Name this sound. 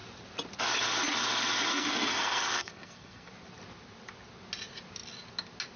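metal lathe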